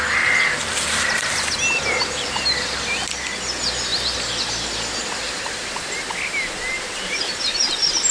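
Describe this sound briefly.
Songbirds chirping and warbling along a river bank.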